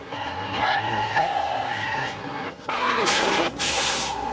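Tyres squealing under hard braking: a wavering high squeal for about two seconds, then two loud bursts of skidding about three seconds in, over a low engine hum.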